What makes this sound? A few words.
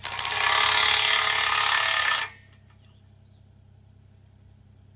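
excavator engine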